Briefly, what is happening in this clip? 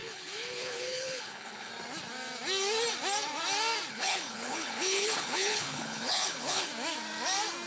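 Small nitro engines of 1/8-scale RC buggies screaming as they race, their pitch rising and falling continuously with throttle and braking around the track, often two engines at once.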